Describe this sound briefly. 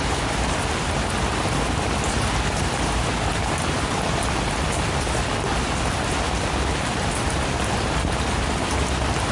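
Steady rain-like hiss with scattered faint ticks and a few sharper clicks.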